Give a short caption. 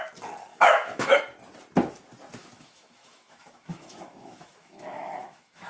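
Fila Brasileiro puppies barking in short, sharp barks as they play-fight.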